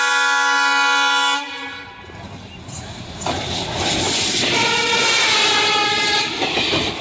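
WDG3A diesel locomotive sounding a loud horn of several tones for nearly two seconds, then sounding it again for about three seconds as it rushes past at speed. Under the horn, the rumble of engine and wheels grows, and ends in the clatter of passenger coaches running over the rails.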